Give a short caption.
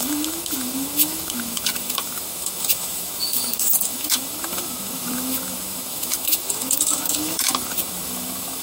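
Mostly quiet.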